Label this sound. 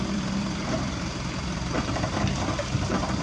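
metal bar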